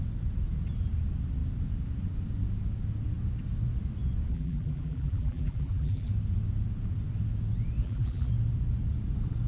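Steady low outdoor rumble with a few faint, short bird chirps about six seconds in and again near the end.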